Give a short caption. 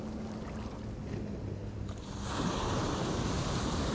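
Ocean surf at the shoreline, heard from the camera at water level.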